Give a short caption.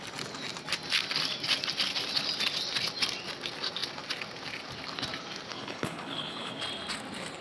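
Several rabbits gnawing and crunching raw carrots: a dense, uneven stream of small crisp clicks and crackles, with a few sharper crunches.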